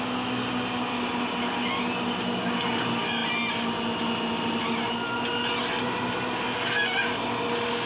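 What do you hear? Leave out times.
Massey Ferguson 385 tractor's diesel engine running steadily with a constant drone while it drives the hydraulics of a tractor-mounted backhoe excavator that is digging.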